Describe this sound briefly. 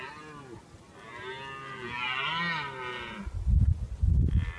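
Red deer stag roaring in the rut: a run of deep, drawn-out calls.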